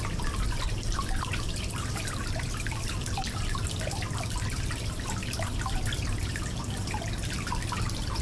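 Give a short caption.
Water dripping from a leaking tap into a concrete sink: faint, scattered small drips over a steady low rumble.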